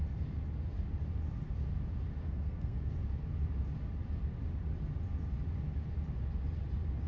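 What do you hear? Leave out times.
Steady low rumble of a ro-ro ferry under way, its engines and machinery heard from the open deck, with faint steady hums over it.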